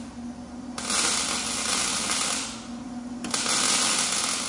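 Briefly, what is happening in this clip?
Wire-feed (MIG) welder laying beads on a steel frame.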